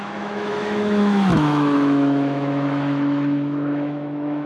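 McLaren Artura GT4 race car's twin-turbocharged 3.0-litre V6 going past at speed with a steady engine note. It grows louder, drops sharply in pitch as the car passes about one and a half seconds in, then fades.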